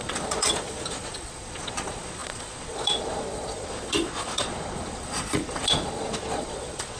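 Carving knife cutting into a willow staff: a handful of short, sharp, faint clicks and snicks as the blade bites the wood and slivers break off. The loudest comes about five and a half seconds in.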